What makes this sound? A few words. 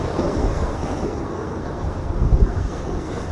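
ocean waves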